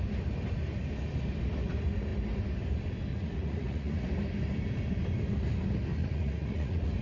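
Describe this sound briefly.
Freight cars of a mixed manifest train (tank cars, boxcars, covered hoppers) rolling past: a loud, steady rumble of steel wheels on the rails.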